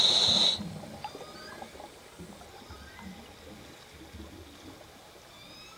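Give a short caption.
Scuba diver breathing through a regulator underwater.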